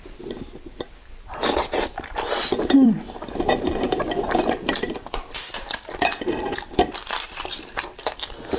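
Shell of a boiled half-developed egg (maodan) crackling and clicking as fingers crack and peel it, with eggs knocking on a ceramic plate.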